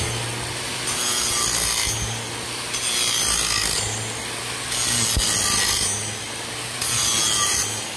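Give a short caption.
Angle grinder with a 1/4-inch-thick grinding disc grinding down the inside bevel of a steel pipe flange, taking the landing off to transition it to a smaller reducer.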